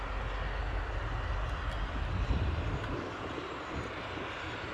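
Steady engine noise, even and unbroken, with no clear rise or fall.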